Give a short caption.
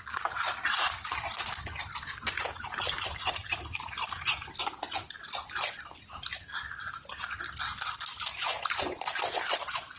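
Raccoons chewing and crunching dry food, a faint, irregular run of small crunches and clicks.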